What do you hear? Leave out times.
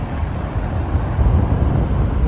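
Wind rumbling across the microphone over the steady wash of ocean surf breaking on a beach.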